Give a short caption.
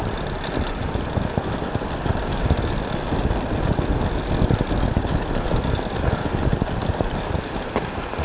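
Chinese two-stroke bicycle engine kit (a "China Girl" tightcase motor) running steadily as the motorized bicycle rides through deep snow, with wind noise on the microphone.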